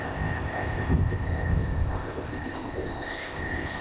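A twin-engine Cessna 310 passing overhead, its engines giving a steady drone with a high whine, with faint voices talking in the middle and a low rumble underneath.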